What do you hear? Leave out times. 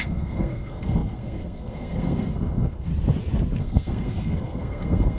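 Steady wind noise on the microphone of an open bass boat on a lake, with scattered sharp clicks and knocks.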